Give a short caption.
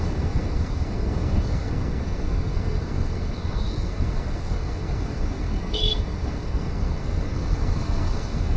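Motorcycle riding at speed: steady wind rumble on the microphone with road and engine noise.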